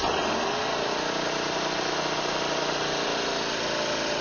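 Di Pietro compressed-air rotary piston engine starting up on the air valve and running steadily: a loud hum of several steady tones over a hiss. It comes in abruptly, its pitch dropping slightly as it settles over the first second.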